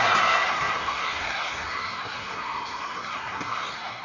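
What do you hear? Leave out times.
Basketball game sounds in an echoing gym: a ball dribbling on the hardwood floor, with spectators and players talking.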